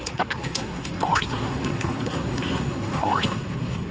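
Eating sounds: a few light clicks of chopsticks against bowls and three short squeaky rising sucks, near the start, about a second in and near the end, as chicken meat is sucked off the bones.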